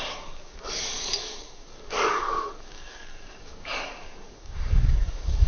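A rock climber breathing hard under strain: four sharp breaths about a second apart, the third the loudest. A low rumble comes in near the end.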